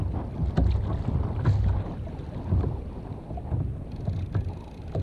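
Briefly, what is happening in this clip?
Wind buffeting the microphone over water slapping against the hull of a sit-on-top kayak: a restless low rumble with scattered small knocks and splashes.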